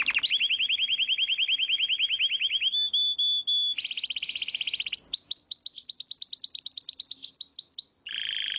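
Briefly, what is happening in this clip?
Domestic canary singing.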